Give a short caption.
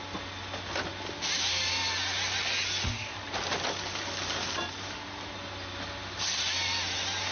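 Forestry harvester head cutting a log to length with its hydraulic chainsaw bar.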